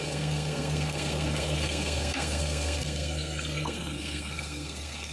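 Rohu fish steaks sizzling as they shallow-fry in hot oil in a nonstick pan, being turned over with a slotted spoon and a spatula. A light click of utensil on pan comes about two seconds in.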